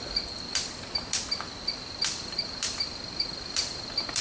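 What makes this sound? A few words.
bird-of-paradise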